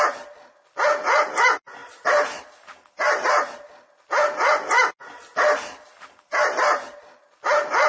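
Dog barking in quick runs of two or three barks, the runs repeating about once a second, ending abruptly.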